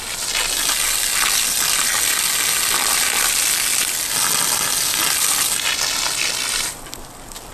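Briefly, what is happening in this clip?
A redwood model house burning as an open fire, with a steady crackling and hissing of the flames and embers.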